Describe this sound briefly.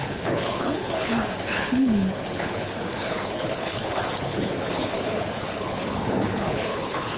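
Slices of wagyu sirloin sizzling steadily on a tabletop yakiniku grill.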